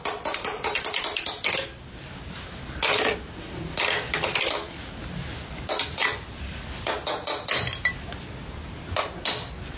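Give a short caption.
Small plastic mallets tapping and knocking hard plastic cubes out of a toy tray.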